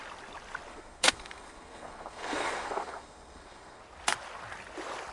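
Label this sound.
stones and water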